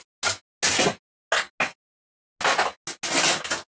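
Snack packets and a cardboard snack box rustling and knocking in about ten short, sharp bursts as they are rummaged through, with dead silence between the bursts and a longer stretch of handling near the end.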